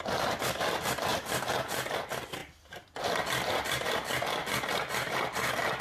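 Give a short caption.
A hand-pulled cord food chopper mincing onion, its blades spinning with a rapid rasping rattle.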